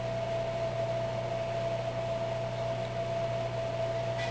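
Electric fireplace running: a steady hum and whir from its heater fan, with a constant whine above it.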